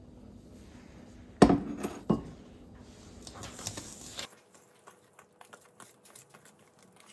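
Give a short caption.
Small wire whisk stirring thick cornbread batter in a stainless steel mixing bowl: a long run of faint small clicks and scrapes.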